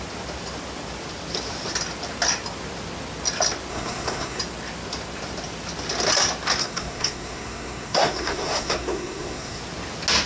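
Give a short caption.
Kitchen clatter: scattered clinks and knocks of dishes and utensils being handled.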